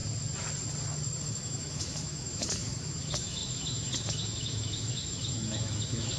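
Outdoor insect sounds: a steady high-pitched insect whine, joined about halfway through by a rapid run of short chirps, over a low steady hum, with a few faint clicks.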